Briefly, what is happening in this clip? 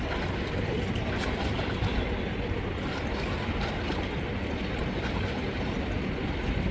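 Poolside ambience: a steady low rushing of wind on the microphone, with water splashing from a swimmer doing breaststroke drills.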